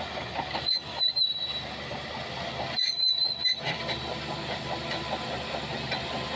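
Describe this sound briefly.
Crawler bulldozer running under load, its steel tracks clanking and rattling in a fast, steady clatter as it pushes sand.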